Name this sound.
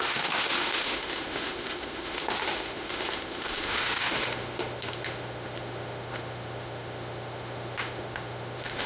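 plastic packaging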